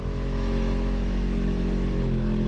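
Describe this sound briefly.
Side-by-side UTV engine running low.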